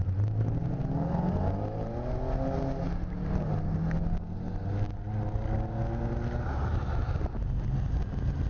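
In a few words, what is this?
car engine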